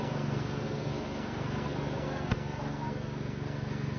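A small engine or motor running steadily with an even hum, with a single sharp knock about two and a half seconds in.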